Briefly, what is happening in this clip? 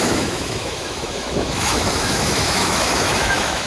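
Small surf breaking and washing up a sandy beach.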